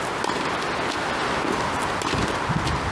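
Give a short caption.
Tennis balls struck with rackets in a feeding drill.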